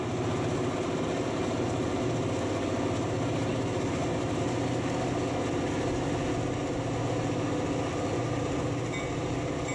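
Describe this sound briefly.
EMD GP38 diesel locomotive pulling a heavy freight train, its engine running steadily under load over rumbling wheels on the rails.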